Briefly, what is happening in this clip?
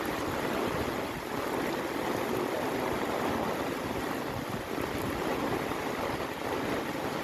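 Heavy rain falling steadily on trees and foliage: a dense, even hiss that swells and eases a little.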